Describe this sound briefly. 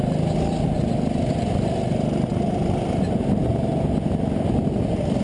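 Go-kart engine running hard under racing, its pitch rising and falling as the kart speeds up and slows.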